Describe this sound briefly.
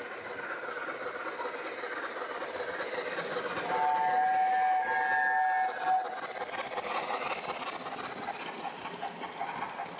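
Sound decoder in an OO gauge model of the LNER A4 locomotive Bittern playing steam locomotive sounds through its small speaker.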